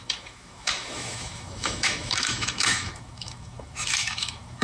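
Light plastic clicks and rattles of a Beyblade launcher and ripcord being handled, with one louder sharp knock near the end.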